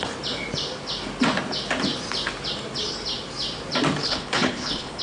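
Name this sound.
chirping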